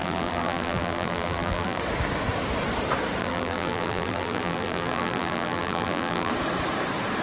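Clear stream flowing: a steady, even rush of water.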